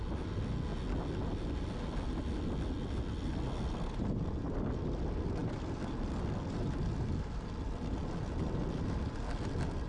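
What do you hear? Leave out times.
Wind rushing over a GoPro's microphone on a moving road bike, with tyre noise on asphalt: a loud, steady rumble.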